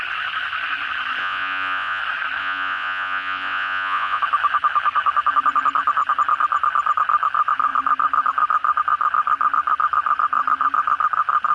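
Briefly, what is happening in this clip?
A night breeding chorus of frogs and toads after heavy rain, including Asian common toads. Long, rapid trills overlap and take turns.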